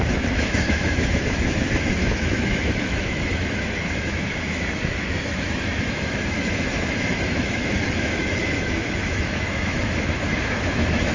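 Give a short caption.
Freight train of rail tank cars rolling past at steady speed, the wheels running over the rails in a continuous loud rumble with a faint high steady tone above it.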